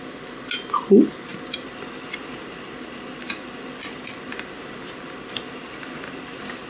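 Small metal clicks and scrapes as a coiled-spring hook is worked into a mini flashlight's metal tail cap to pull out the switch button. The loudest sound is one short squeak about half a second in that slides down in pitch, and a few sharp ticks follow.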